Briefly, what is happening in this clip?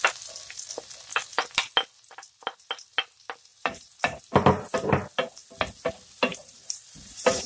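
Butter melting and sizzling in a frying pan while a wooden spoon stirs and scrapes it, with many small knocks of the spoon against the pan.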